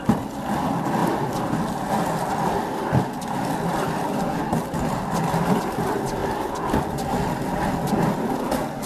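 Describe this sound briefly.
Weighted sled dragged across a concrete driveway.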